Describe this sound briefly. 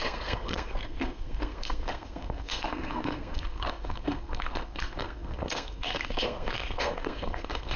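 Close-miked biting and chewing of a chocolate-coated ice cream bar, the hard chocolate shell crunching and crackling in a dense run of small clicks.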